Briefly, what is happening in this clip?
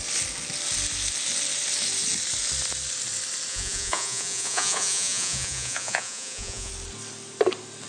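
Food sizzling and frying in a hot pan while it is stirred.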